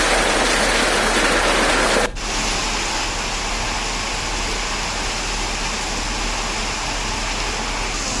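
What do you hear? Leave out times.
Heavy rain and hail falling, a steady hiss.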